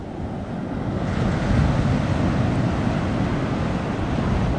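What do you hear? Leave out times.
Small surf waves breaking and foam washing up over a sandy beach, a continuous rushing wash that swells and ebbs, with two quieter lulls.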